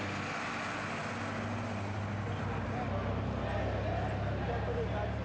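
Police vehicles, a bus among them, driving slowly along the street with their engines running: a steady low engine note that drops lower about halfway through. Voices sound in the background.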